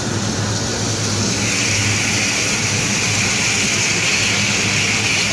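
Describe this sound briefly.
High-pressure water jet from a sewer jetting machine spraying into a septic tank, hissing and splashing over the steady drone of the jetter's engine.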